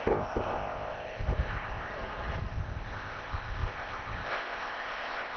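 Stryker SR-447HPC ten-meter radio on the air, giving a steady rushing static hiss from its speaker, with a few small clicks near the start. The hiss grows stronger about two-thirds of the way through while a front-panel knob is being turned.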